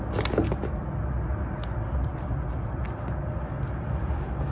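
Hands handling a plastic shrink-wrapped phone box: scattered light crinkles of the film and small taps and scrapes of the cardboard box, over a low steady background hum.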